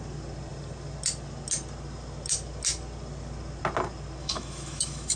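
Light metallic clicks and clinks of a small steel tool working in a brass lock cylinder while its pins and springs are taken out, about ten irregular taps with a short scrape about three and a half seconds in.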